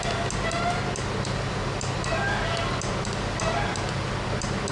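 Sharp, irregular clicks of a stylus tapping a tablet screen during handwriting, about two or three a second, over a low steady hum.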